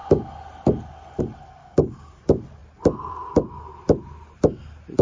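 Hide frame drum (a Northwest Coast hand drum) struck with a padded beater in one steady beat, about two strikes a second.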